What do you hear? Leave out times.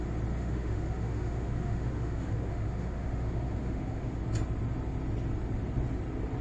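MTR Island Line M-Train running, heard from inside the car: a steady rumble of traction motors and wheels on the rails.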